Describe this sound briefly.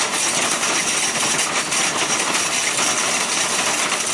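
Excavator-mounted hydraulic drum cutter grinding into cracked rock: a loud, steady, dense crackling clatter of the cutter picks chipping stone, without a break.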